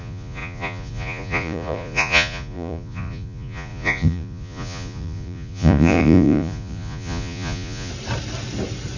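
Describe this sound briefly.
Dishes and cutlery clattering and clinking in scattered knocks.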